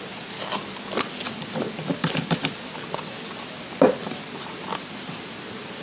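Fingers scraping sticky white slime with foam beads out of a clear plastic jar: faint, scattered sticky clicks and little crunches, with one louder click about three and a half seconds in.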